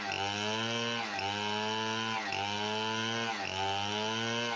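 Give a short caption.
Small two-stroke chainsaw engine running off the wood.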